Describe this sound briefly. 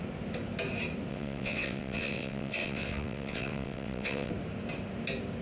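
Kitchen clatter: metal utensils and dishes clinking together in about fifteen irregular light knocks.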